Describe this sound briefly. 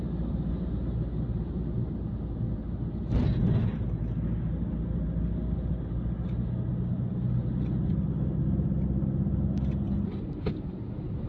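A car driving in city traffic, heard from inside the cabin: steady engine and road noise.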